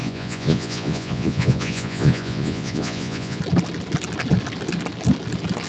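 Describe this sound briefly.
Rain striking a car's windshield and roof, heard from inside the moving car as a steady wash with many irregular taps.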